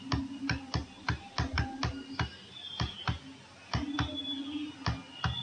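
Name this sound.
computer clicks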